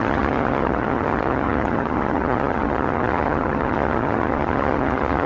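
Steady rumbling noise of wind buffeting the microphone, with no distinct events.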